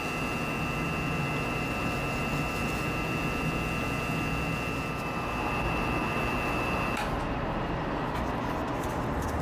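Wood lathe running steadily, spinning a pen blank on its mandrel while it is hand-sanded and polished, with a high steady whine. A single click comes about three-quarters of the way through, after which the whine stops and the running hiss goes on.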